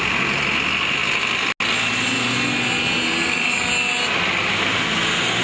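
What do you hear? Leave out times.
A convoy of Mercedes-Benz box trucks driving by, a steady mix of diesel engine and road noise.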